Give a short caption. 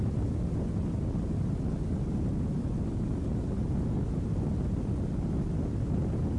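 Boat running at speed: a loud, steady rush of wind buffeting the microphone mixed with the hiss of hull spray and wake, heaviest in the low end.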